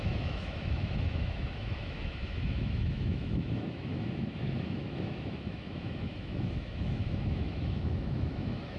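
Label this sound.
jet engine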